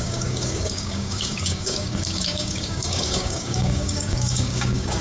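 Water running from a tap into a marble sink while hands are rinsed and rubbed under the stream, with small splashes and spatters throughout.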